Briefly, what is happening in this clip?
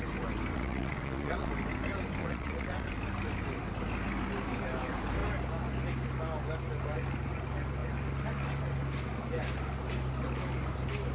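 Engine of a wooden cabin cruiser running steadily under way, a low droning hum.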